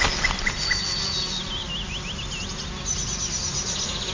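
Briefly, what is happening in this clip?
Outdoor nature ambience of birds chirping high.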